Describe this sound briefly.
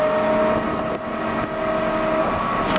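Truck-mounted concrete pump working.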